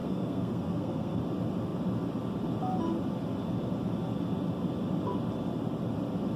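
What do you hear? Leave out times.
Steady low drone of idling vehicle engines, heard from inside a parked vehicle.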